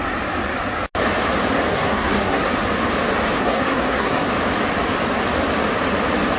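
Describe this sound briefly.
Waterfall rushing, a steady even noise of falling water.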